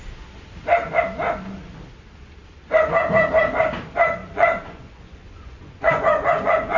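A dog barking in several quick runs of short, repeated barks, with pauses between the runs.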